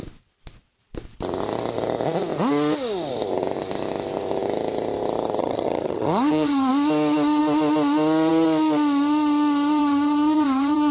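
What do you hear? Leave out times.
Chainsaw's two-stroke engine idling, with a quick rev up and down.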